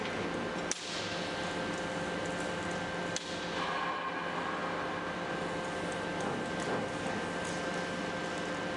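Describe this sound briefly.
CNC punch press running.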